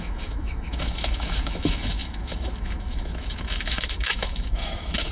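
Handling noise of a plastic lunchbox tray and disposable plastic gloves: soft rustles and scrapes with a few sharp clicks, the loudest about three and a half seconds in, over a low steady hum.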